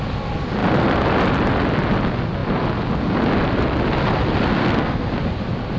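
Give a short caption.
Heavy wind buffeting an action camera's microphone, mixed with a snowboard's base and edges scraping over groomed snow during a run.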